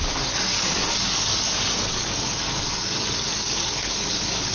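Steady hiss of stovetop cooking: a pot at a rolling boil, with a low hum beneath.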